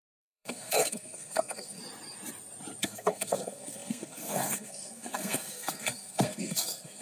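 Cardboard shoe box being handled and turned over by hand: scattered knocks, taps and rustles, with the loudest knock about six seconds in. The sound cuts in abruptly under half a second in.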